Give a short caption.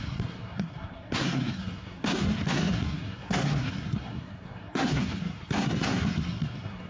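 Aerial fireworks firing.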